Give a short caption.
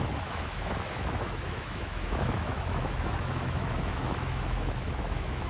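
Steady roar of Niagara Falls and the churning Niagara River below it, a continuous rushing-water noise with a deep low rumble.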